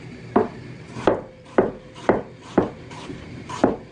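A 10-inch butcher knife chopping peeled apple into small cubes on a wooden cutting board: six sharp knocks of the blade through the fruit onto the board, about two a second, with a longer pause before the last one.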